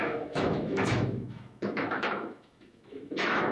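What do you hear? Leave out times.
Foosball table in fast play: the ball knocks against the figures and walls, and the rods clack as they are slid and spun, in quick clusters of sharp knocks.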